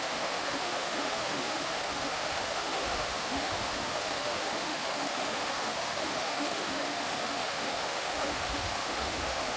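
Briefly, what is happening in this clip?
Water fountain splashing steadily, an even rush of falling water.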